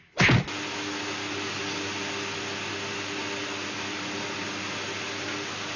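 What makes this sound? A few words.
machine hum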